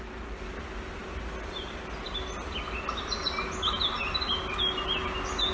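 Electric locomotive hauling a freight train, approaching: a faint steady hum that slowly grows louder. A small bird chirps a quick run of short high notes from about two seconds in.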